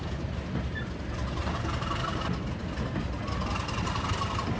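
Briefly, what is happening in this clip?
English Electric Class 37 diesel locomotive, with its V12 diesel engine, running as it moves slowly along the platform road. It grows steadily louder as it draws near, with regular clicks from the wheels on the rails.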